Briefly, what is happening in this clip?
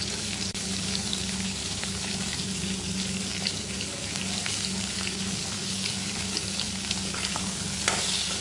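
Pork belly cubes sizzling as they fry in oil in a metal kadai, a steady hiss throughout.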